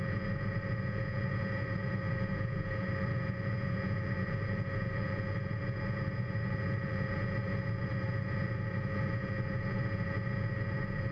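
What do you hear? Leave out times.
Helicopter in flight heard from inside the cockpit.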